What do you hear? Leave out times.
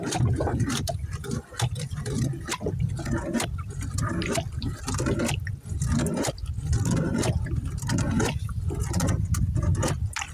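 Irregular clicks and knocks of a fishing longline being hauled in by hand over the side of a small boat, over a steady low rumble.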